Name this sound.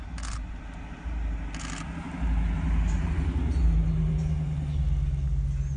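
car engine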